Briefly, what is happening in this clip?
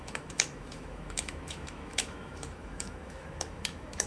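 Purple glitter slime being pressed and poked by fingertips on a wooden tabletop, giving a string of small, irregular wet clicks.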